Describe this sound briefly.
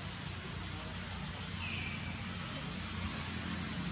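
Steady outdoor background noise: a continuous high hiss over a low rumble.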